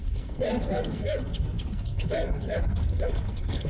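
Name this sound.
dog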